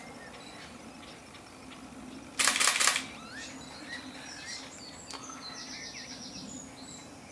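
A camera shutter firing a quick burst of clicks about two and a half seconds in, the loudest sound here. Faint chirps and calls of small birds and a low steady hum run beneath it.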